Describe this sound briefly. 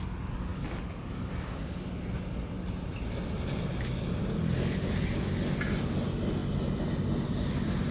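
A steady low motor hum.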